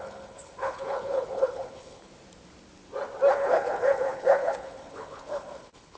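A dog barking in three runs of quick barks, the last and longest starting about three seconds in.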